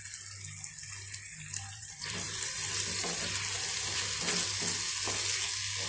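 Lemon pieces sizzling in hot sesame oil in a pan, a steady hiss that grows louder about two seconds in as they are stirred with a spoon.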